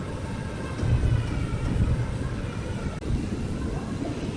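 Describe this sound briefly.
A large woodworking machine running.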